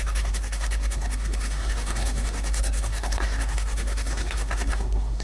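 A watercolour pencil rubbed against medium sandpaper, a steady, fast dry scratching, with a few sharper ticks in the middle.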